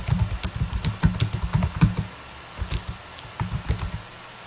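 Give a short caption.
Typing on a computer keyboard.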